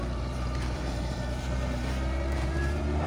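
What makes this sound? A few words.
car engine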